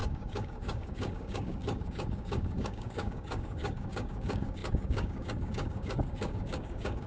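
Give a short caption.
Small boat engine idling, a rapid, even knocking that runs on without a break.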